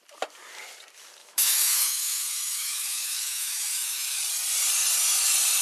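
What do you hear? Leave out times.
Air-powered undercoating gun spraying bar and chain oil onto a truck's frame, a steady hiss of air and oil mist in three long trigger pulls with short silent pauses between them.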